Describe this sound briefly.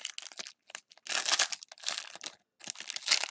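Foil wrapper of a Panini Playbook football card pack crinkling and tearing as it is pulled open by hand, in several rustling bursts.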